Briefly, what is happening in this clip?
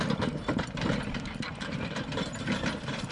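Draft horse pulling a load: a continuous clatter and rattle of the load and harness, with hoof steps.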